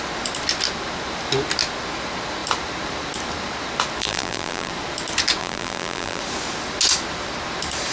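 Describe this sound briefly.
Computer keyboard and mouse clicked and tapped irregularly, in short clusters of a few clicks with pauses between.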